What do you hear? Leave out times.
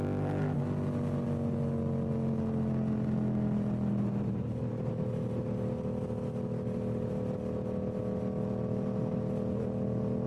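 Yamaha R7's 689 cc parallel-twin running through a Toce full-system exhaust while riding.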